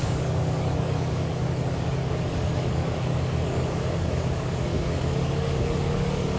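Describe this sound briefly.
Polaris RZR side-by-side engine running steadily while riding at cruising speed.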